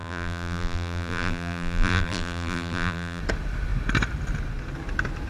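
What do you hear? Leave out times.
Inline skate wheels rolling on concrete with a steady low rumble, broken by about a dozen sharp clacks and knocks from skates landing and striking the concrete.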